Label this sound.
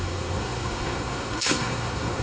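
makeup items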